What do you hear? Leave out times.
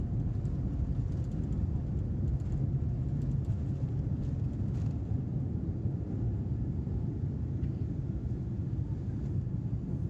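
Jet airliner cabin noise during takeoff and climb-out: a loud, steady, deep rumble of the engines at takeoff power and the rushing air.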